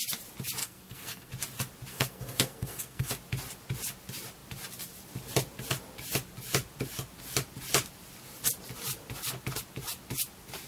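Hand smoothing tool rubbed in quick strokes, two or three a second, over the damp flesh side of chrome-tanned leather, slicking down its nap after a coat of CMC glue.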